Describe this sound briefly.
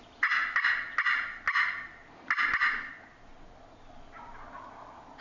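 Friction pot turkey call worked with a wooden striker, imitating a hen turkey's yelps.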